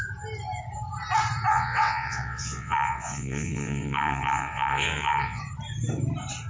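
An animal calling in short, sharp calls, a quick run of them about a second in and another about four seconds in, over a steady low hum.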